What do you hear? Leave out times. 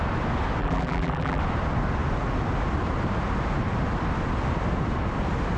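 Steady wind and road noise from riding a 3.2 kW CSC City Slicker electric motorbike at speed, with no engine sound.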